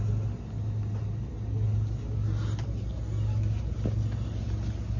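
A steady low hum that dips briefly a few times, with a couple of faint clicks near the end.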